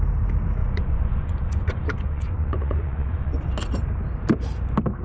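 Handling noise from an Elite Engineering e2 catch can and its bracket being tried against parts of the engine bay: scattered light clicks and knocks, a few sharper ones about four to five seconds in, over a steady low rumble.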